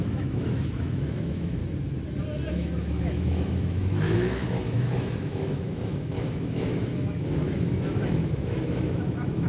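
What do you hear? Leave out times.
Motorcycle engines running at the curb.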